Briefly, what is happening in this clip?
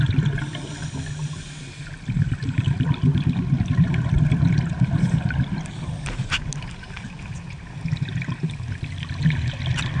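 Muffled underwater bubbling and gurgling from scuba divers' exhaled regulator bubbles, heard through an underwater camera housing.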